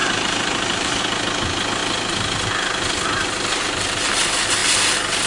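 A motor vehicle's engine running steadily at idle, a constant low hum.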